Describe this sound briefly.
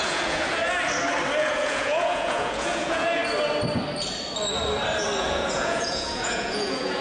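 Basketball being dribbled on a wooden court in a large, echoing sports hall, with players and spectators calling out throughout.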